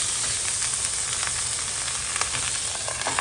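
T-bone steak sizzling as it fries in olive oil in a pan: a steady high hiss with scattered small pops of spattering fat.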